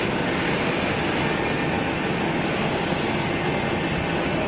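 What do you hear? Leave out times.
Boeing 767's twin turbofan engines at takeoff thrust during the takeoff roll, a loud, steady jet engine noise.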